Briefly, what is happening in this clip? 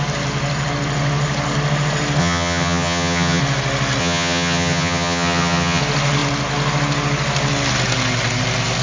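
Ride-on lawn mower engine running steadily under load as its deck blades mulch blackberry brush.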